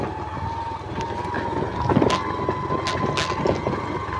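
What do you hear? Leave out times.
Motorcycle engine running while riding along a stony dirt track, its whine rising slowly in pitch.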